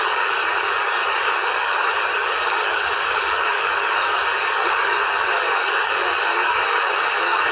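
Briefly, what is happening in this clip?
President Jackson CB radio receiving, its speaker giving a steady, even hiss of static with no voice in it.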